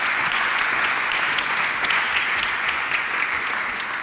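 Audience applauding: many people clapping steadily, the sound starting to ease off near the end.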